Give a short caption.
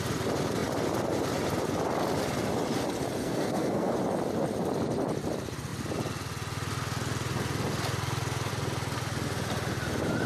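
Motorbike engine running steadily at cruising speed, with repeated gusts of wind noise buffeting the microphone.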